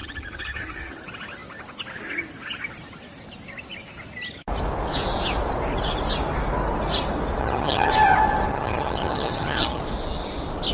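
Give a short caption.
Birds chirping over a steady noisy background.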